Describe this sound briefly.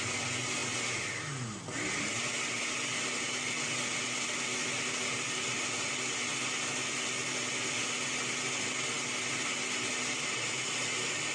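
Countertop blender blending soursop pulp into a milk and condensed-milk ice-cream base, its motor running steadily.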